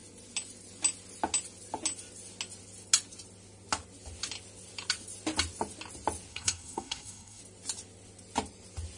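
Wooden rolling pin rolling out dough on a round wooden board (chakla), giving irregular clicks and knocks, about two a second. A steady low hum runs underneath.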